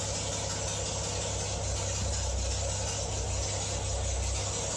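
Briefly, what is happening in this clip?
Restored 1960 Jensen 541R's Austin four-litre straight-six engine running steadily at idle.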